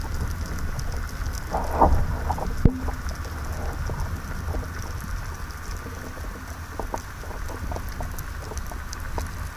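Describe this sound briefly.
Underwater sound during a freedive: a steady crackling patter over a low water rumble.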